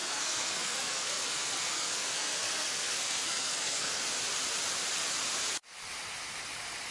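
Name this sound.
waterfall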